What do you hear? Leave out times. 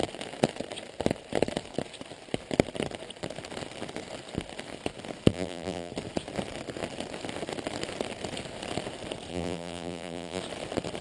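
Rain falling, with irregular heavier drops striking close by as sharp, uneven taps over a steady patter.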